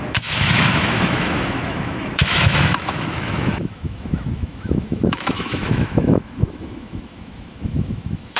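40 mm grenade fire from an M32A1 multiple grenade launcher: five sharp reports of launches and grenades bursting downrange, the first and last followed by a long rolling echo.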